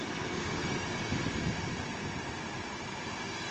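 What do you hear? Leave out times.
RegioJet passenger coaches rolling past on the rails.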